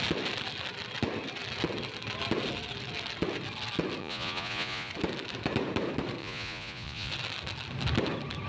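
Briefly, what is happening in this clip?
Aerial fireworks going off: an irregular run of sharp bangs, a dozen or more, with crackling from the gold spark bursts in between.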